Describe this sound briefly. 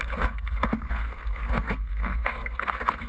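Water rushing and splashing against the nose of a stand-up paddleboard moving through choppy sea, heard up close from a camera mounted on the board, with irregular splashes over a constant low rumble.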